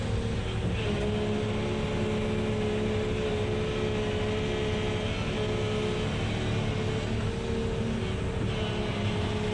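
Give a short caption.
Volvo EC380E excavator's diesel engine and hydraulics working under load as the machine digs and swings, the engine note shifting as the load changes.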